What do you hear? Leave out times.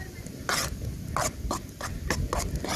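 Metal ladle scraping and tapping against a steel wok while stirring thick caramelised sugar syrup.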